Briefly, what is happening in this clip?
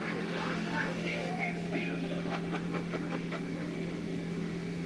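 Jungle Cruise ride boat's motor running with a steady hum, with voices over it.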